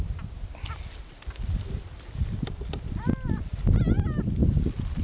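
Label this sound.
gull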